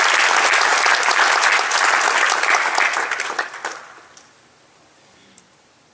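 Audience applauding, many hands clapping, dying away about four seconds in.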